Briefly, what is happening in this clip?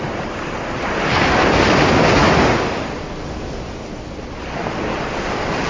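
Ocean surf and wind: waves washing in.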